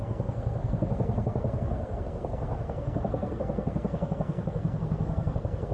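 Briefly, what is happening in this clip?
Chinook tandem-rotor helicopter's rotors beating in a fast, steady throb, swelling and fading a little in loudness as it works over the flood banks.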